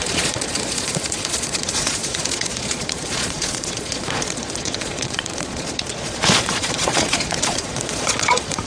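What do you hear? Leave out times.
Small kindling fire catching and crackling.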